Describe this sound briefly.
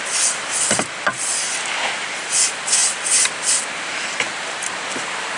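Bristle brush swept back and forth along the wooden handles of a post hole digger, brushing on a liquid finish in quick runs of three or four scratchy strokes. A few sharp knocks.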